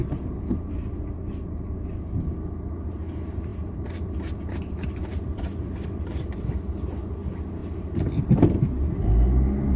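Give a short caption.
Car engine and road noise heard from inside the cabin while driving in traffic. The engine note climbs and drops a few times as the car speeds up and shifts.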